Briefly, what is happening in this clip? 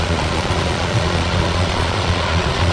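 Steady rushing of a mountain stream and small waterfall.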